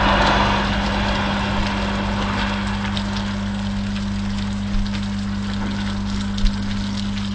Kehra alajaam, Paasiku, Harju maakond, Estonia - Melting snow
Snow is melting and dripping from the roof. An electrical substation can be heard in the background. Trucks are passing by.
Harju maakond, Eesti, 14 April 2020, 12:19